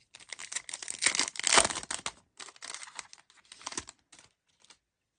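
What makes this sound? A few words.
foil card pack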